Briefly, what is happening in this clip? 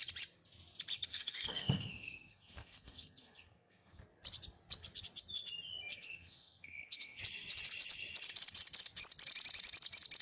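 Caged male olive-backed sunbird singing loudly and continuously.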